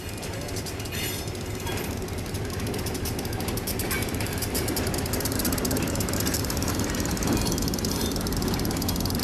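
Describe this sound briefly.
EMD SW8 switcher's two-stroke V8 diesel running as it hauls a cut of empty gondola cars, with rail wheel noise, growing louder as the train comes close and passes.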